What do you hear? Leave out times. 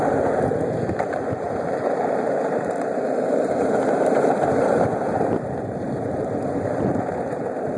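Longboard wheels rolling on asphalt.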